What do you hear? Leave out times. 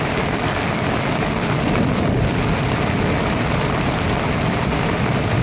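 Steady rushing noise of a muddy river in spate, mixed with heavy rain falling.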